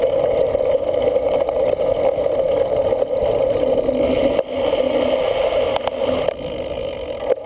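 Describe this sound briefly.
Cyclocross bike ridden hard over rough ground: a steady drone of tyre and wind noise broken by frequent knocks and rattles over bumps.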